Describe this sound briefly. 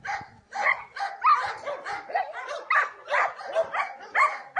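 Several dogs barking over one another in quick, repeated barks.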